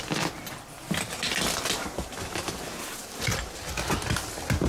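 Footsteps pushing through dense undergrowth: irregular crackling and snapping of twigs and brush, with a few louder snaps.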